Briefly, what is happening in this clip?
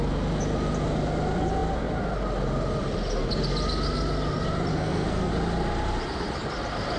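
Go-karts running on a track at speed, their motor pitch rising and falling again and again as they accelerate and slow for corners.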